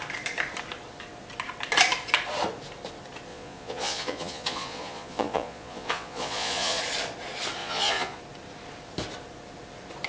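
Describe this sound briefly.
White cardboard perfume box and its packaging being handled and opened: scattered light taps, clicks and scrapes.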